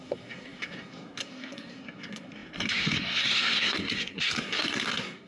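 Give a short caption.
Lug nuts being run onto new ARP wheel studs with a wrench: scattered metallic clicks and taps.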